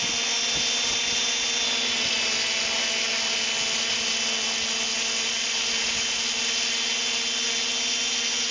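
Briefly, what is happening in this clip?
Thunder Tiger Raptor E720 electric radio-controlled helicopter running with its rotor blades turning: a steady high whine from the electric motor and drive over the hiss of the blades.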